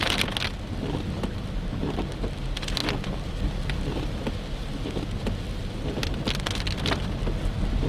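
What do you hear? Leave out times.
Heavy rain drumming on a moving car's windshield and roof, heard inside the car, over a steady low road rumble.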